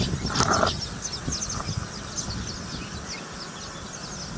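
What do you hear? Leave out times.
Baya weavers chattering.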